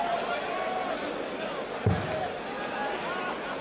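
A dart striking a bristle dartboard once, a single sharp thud about two seconds in, over the steady murmur of a large crowd in an arena.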